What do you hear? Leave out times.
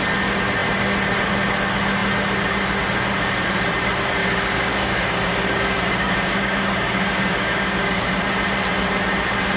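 Engine-room machinery noise of a ship under way, with its Wärtsilä 7-cylinder RT-flex82T low-speed two-stroke main engine running: a loud, even din with a steady low hum and a faint high whine.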